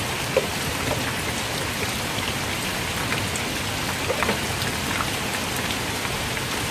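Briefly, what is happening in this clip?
Rain falling steadily onto a shallow pool of water: an even hiss of rain, with many single drops striking the surface now and then.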